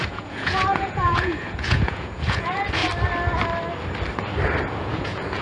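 Footsteps on a dirt jungle trail, with faint voices talking now and then.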